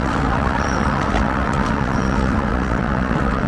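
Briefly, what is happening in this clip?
Steady city road traffic noise, cars running on the street nearby.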